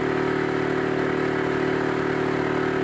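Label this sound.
boat engine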